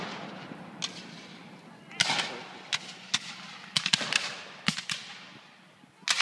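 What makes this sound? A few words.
cannon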